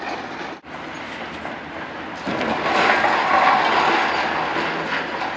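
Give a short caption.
Demolition noise from a high-reach demolition excavator working the top floor of a concrete building: grinding and clattering of broken concrete and rubble.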